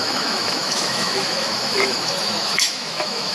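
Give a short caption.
Steady high-pitched insect drone of forest ambience.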